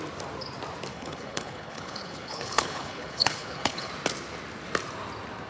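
Pickleball rally: hard paddles striking a plastic pickleball, sharp pops that quicken into a fast exchange of about five hits a little over half a second apart around the middle, with fainter pops from neighbouring courts.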